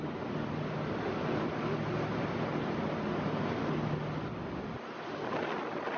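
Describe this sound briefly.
Jet-propelled whale-watch boat running at speed: a steady low engine hum under the rush of its churning wake, with wind on the microphone.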